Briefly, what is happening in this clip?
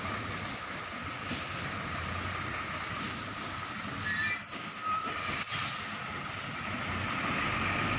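Hino truck tractor with a container trailer manoeuvring at low speed, its diesel engine running steadily under a mechanical whine.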